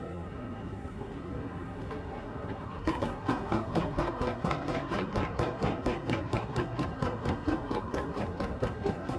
berlin, sonnenallee: aufgegebenes fimengelände - A100 - bauabschnitt 16 / federal motorway 100 - construction section 16: demolition of a logistics company
excavator with mounted jackhammer demolishes building elements, echo of the jackhammer, distant drone of a fog cannon, noise of different excavators
february 18, 2014